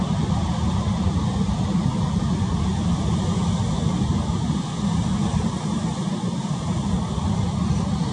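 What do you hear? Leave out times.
Steady coastal ambience of wind and choppy sea: an unbroken low rumble with a hiss above it.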